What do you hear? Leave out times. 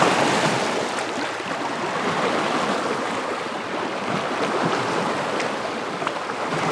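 A motorboat's engine drones in a steady tone.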